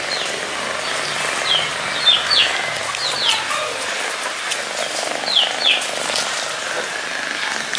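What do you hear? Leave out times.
A small bird chirping.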